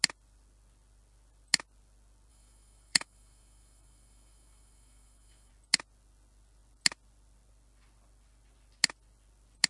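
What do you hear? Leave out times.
Computer mouse button clicking: about fourteen sharp single clicks at uneven intervals, a few in quick pairs.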